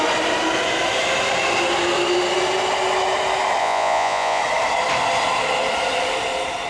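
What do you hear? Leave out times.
Electric train pulling away, its inverter and traction motors whining: the tone climbs in quick steps to a steady high pitch, shifts pitch a couple of times.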